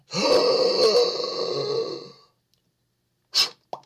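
A loud, drawn-out laugh of about two seconds from a man's voice, with a short sharp burst of sound near the end.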